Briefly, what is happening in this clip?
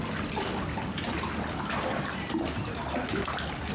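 Water splashing and trickling in a crowded crocodile pool, with many small splashes throughout.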